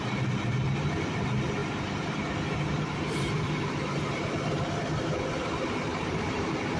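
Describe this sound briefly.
Steady city street noise: a constant vehicle engine hum with passing traffic.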